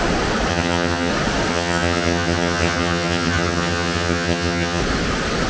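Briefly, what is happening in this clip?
Steady rushing of a river, an even noise with no change in level.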